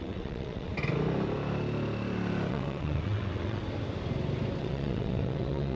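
Steady city street traffic, with a motor scooter's engine starting up loudly close by about half a second in as it pulls away, then fading over the next couple of seconds.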